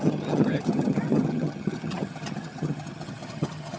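People talking and laughing over the 1951 International pickup's engine, fitted with a 3/4 race cam, running in the background; a few sharp clicks come in the second half.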